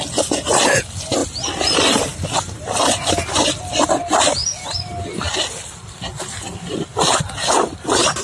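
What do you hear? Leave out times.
A wooden stick pounding and mashing syrup-soaked boondi in a large aluminium pot, giving repeated irregular knocks, with voices talking alongside.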